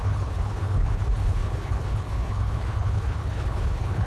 Foley, Street, Late Evening, Crickets, Dog
Ambience, Atmosphere, Barking, Crickets, Dog, Evening, Street, Village